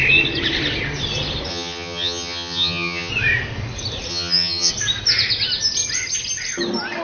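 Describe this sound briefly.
Several birds singing and chirping, with rapid trills, over a faint low background rumble.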